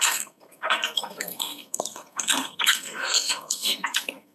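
Aloo paratha being torn apart by hand and chewed: irregular short crackly bursts with brief pauses between them.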